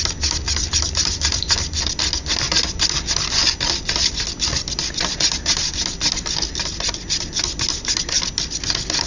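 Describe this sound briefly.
Metal spoon stirring a glue-and-water mixture hard inside a plastic cup: quick, continuous scraping and rubbing strokes against the cup's sides.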